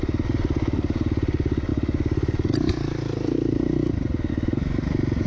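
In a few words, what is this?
motorcycle engine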